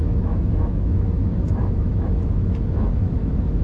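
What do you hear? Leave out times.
Steady low rumble of an Airbus A320-200 cabin: engine and airflow noise with a steady hum running through it.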